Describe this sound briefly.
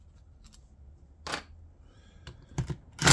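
Cordless power driver spinning out the steel bolts of a Honda GL1000 Goldwing final drive's retaining ring cover, in two short bursts.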